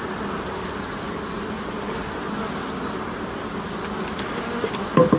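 Honey bees humming steadily over an open hive. About five seconds in, two sharp knocks in quick succession.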